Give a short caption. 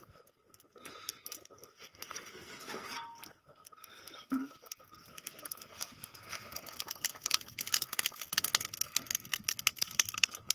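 Steel ladle and lid clinking and scraping against a large metal cooking pot of dal.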